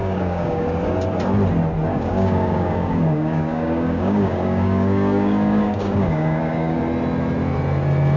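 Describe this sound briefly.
Opel Kadett GT/E rally car's four-cylinder engine heard from inside the cabin, revving hard. The pitch climbs and drops back again and again as the driver shifts up and down through the gears, with a few sharp knocks along the way.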